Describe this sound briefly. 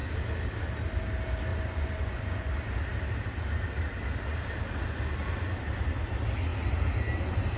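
Freight train rolling past: a steady low rumble of steel wheels on the rails.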